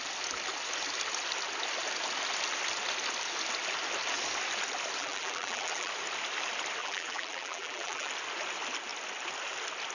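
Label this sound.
river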